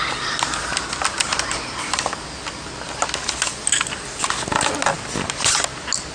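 Scattered, irregular light clicks and taps with faint rustling: a phone being handled and jostled while it films.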